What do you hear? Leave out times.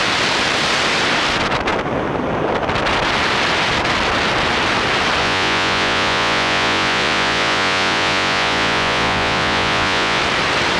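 Steady rush of airflow buffeting the microphone of a camera on a tandem hang glider in flight. The high part of the hiss thins out briefly a few times.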